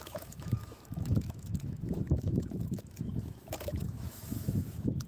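Hands squeezing and stirring thick wet cement slurry in a bucket: irregular wet squelching and sloshing, coming in repeated low surges.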